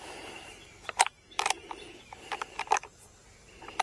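Irregular metallic clicks and taps, about half a dozen, as the chain adjustment tool is fitted onto the bar nuts of a Badger 40V cordless chainsaw and worked. The nuts are being loosened so the chain, which has gone slack, can be tensioned.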